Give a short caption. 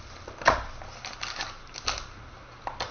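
Rigid plastic card holders clacking as they are set down and handled.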